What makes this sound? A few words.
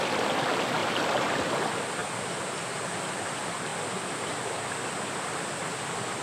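stream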